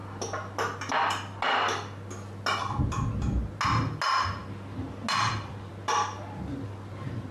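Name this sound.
fork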